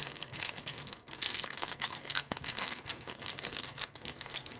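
Clear plastic packaging bag crinkling in the hands as it is opened and a stack of thin wood veneer shapes is pulled out of it: a dense, irregular run of crackles.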